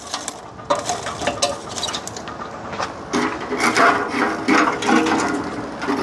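Irregular light knocks, clicks and scraping sounds of wood and utensils being handled.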